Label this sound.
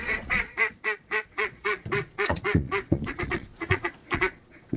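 duck call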